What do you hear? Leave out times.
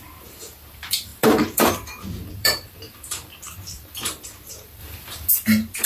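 Eating at a table: metal chopsticks and spoons clicking and scraping against ceramic bowls in irregular taps, with slurping and chewing of noodles and soup.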